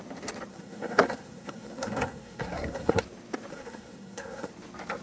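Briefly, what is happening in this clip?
Small hand screwdriver turning the screws into the metal case of an Anan G2 SDR transceiver, with scattered clicks, scrapes and knocks as the case is handled. A few sharper knocks stand out.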